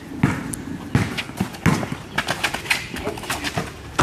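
Basketball bounced on a concrete driveway: three sharp bounces about 0.7 s apart, followed by lighter, quicker taps.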